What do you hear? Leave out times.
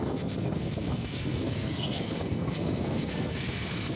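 Gale-force storm wind with heavy rain.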